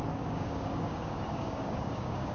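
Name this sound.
siren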